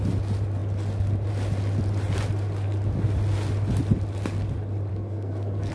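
Plastic packaging rustling and crinkling: a courier polybag and a clear plastic wrapper being pulled apart and handled, over a steady low hum.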